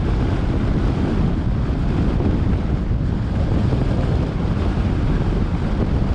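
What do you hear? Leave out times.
Steady wind noise on the microphone of a camera riding on a moving car, a low, even noise with the car's road noise mixed in.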